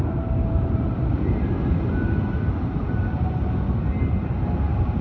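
Steady low rumbling outdoor noise: wind buffeting the microphone high up, mixed with distant city traffic below.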